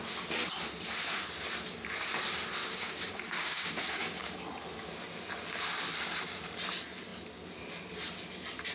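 A hand mixing and squeezing chapati dough of atta flour and water in a bowl, at the rough, crumbly stage: irregular soft strokes of rustling and squishing, some louder than others.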